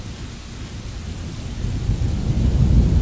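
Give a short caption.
Thunder.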